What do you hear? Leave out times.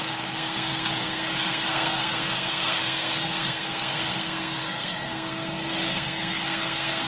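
Upholstery extractor's vacuum motor running steadily.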